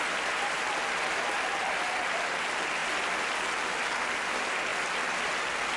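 Audience applauding: dense, even clapping that holds steady throughout.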